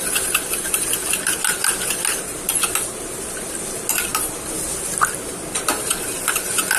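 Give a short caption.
A metal spoon stirring and beating a little milk in a small stainless steel bowl, clinking against the sides.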